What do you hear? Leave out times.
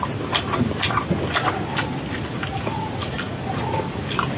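Close-up eating sounds: a person chewing and smacking on fermented water rice and fried potato bhujia, eaten by hand, with many short clicks and crunches throughout.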